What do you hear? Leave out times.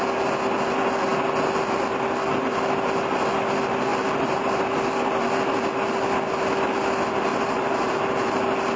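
Horizontal boring mill running steadily, its spindle turning a metal shaft, with a constant mid-pitched whine from the drive over a steady mechanical rush.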